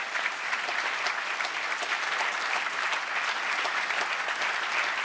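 Audience applauding: a dense, steady clapping.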